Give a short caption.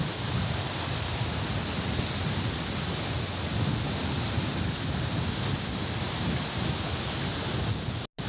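Steady rush of surf breaking on a beach, heard through the hissy audio of old video tape.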